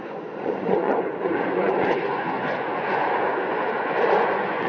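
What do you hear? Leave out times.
Aircraft in flight.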